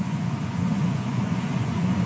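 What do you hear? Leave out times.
Steady low rumble of outdoor background noise on the nest camera's microphone, with a faint thin hum above it.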